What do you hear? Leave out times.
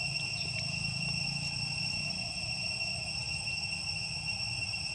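Steady high-pitched insect chorus, a continuous drone at two steady pitches, over a low rumble.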